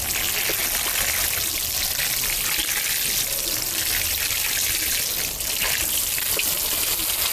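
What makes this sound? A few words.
watering can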